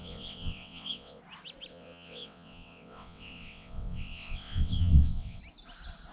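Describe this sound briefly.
Geese and goslings calling now and then, with scattered soft peeps and a few short hissing noises.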